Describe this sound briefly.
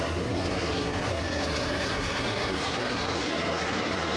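A pack of dirt-track race cars running at speed around the oval, a loud continuous engine drone whose pitch rises and falls as the cars go through the turns and down the straight.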